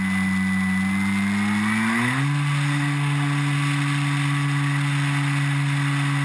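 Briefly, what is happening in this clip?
Electric motor and propeller of an E-flite T-34 Mentor RC plane, heard from a camera on the airframe.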